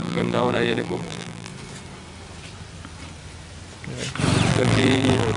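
A man's voice in the first second, then a low steady hum in a pause. About four seconds in it gives way abruptly to a louder low rumble, like wind on the microphone, and more speech near the end.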